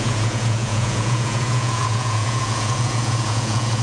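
A 1972 Chevelle SS's Chevrolet 454 big-block V8 idling steadily, heard close up in the open engine bay and still running on its factory exhaust manifolds rather than headers. A faint steady whine sits above the idle from about a second in.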